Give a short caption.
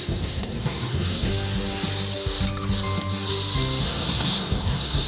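Pork pieces sizzling in hot oil in an aluminium wok while a metal spatula stirs and scrapes them, with scattered clicks of the spatula against the pan.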